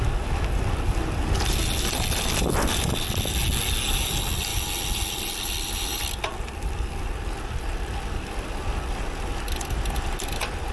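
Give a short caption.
Wind rumbling over the microphone and tyre noise on a fast road-bike descent, with the rear freehub buzzing rapidly as the bike coasts.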